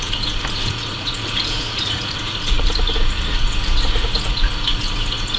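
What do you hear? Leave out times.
Hands pressing and smoothing granular aquarium substrate in a plastic, netting-lined planter basket: faint crackling of the grains over a steady water-like hiss.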